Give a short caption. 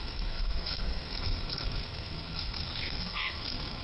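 Mourning dove pecking through hulled sunflower seeds on a wooden platform feeder: scattered light, irregular clicks and ticks over a steady outdoor background hiss and low rumble.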